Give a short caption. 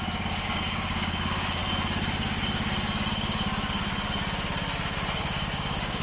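Woodland Mills HM130 bandsawmill's petrol engine running steadily under throttle, driving the band blade.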